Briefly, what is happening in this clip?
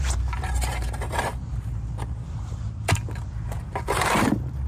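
Shovel digging into soil: a few scrapes and chops.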